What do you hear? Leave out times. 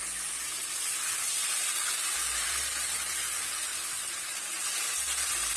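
Poha-and-dal patties shallow-frying in hot oil in a pan, a steady sizzle.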